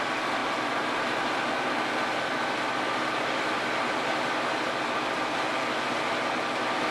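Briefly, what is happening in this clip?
New Holland TX65 combine harvester running steadily at working speed while unloading barley through its auger into a trailer: a constant mechanical drone with several steady, high whining tones.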